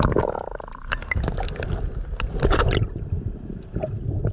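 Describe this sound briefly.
Underwater sound.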